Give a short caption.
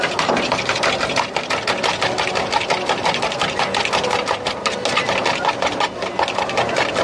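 Egg and vegetable batter being beaten briskly in a red plastic cup.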